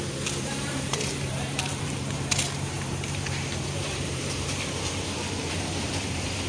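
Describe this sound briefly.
Diesel truck engine idling with a steady low hum.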